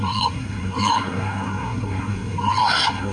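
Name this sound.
siamang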